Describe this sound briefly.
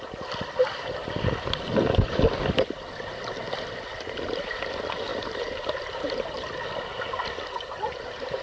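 Muffled water sloshing and gurgling around an action camera held underwater, with scattered small knocks and clicks.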